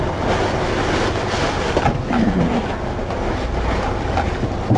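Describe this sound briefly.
Tissue paper and packing material rustling and crinkling as a cardboard box is rummaged through.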